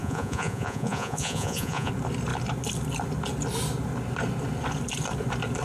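Close-miked eating of naengmyeon cold noodles: quiet wet chewing with many small mouth clicks, and a few short slurps as the noodles are drawn in.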